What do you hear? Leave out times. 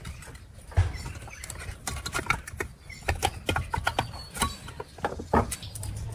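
Scattered knocks, clicks and scrapes of metal engine parts and hand tools being handled and fitted on a small gasoline engine.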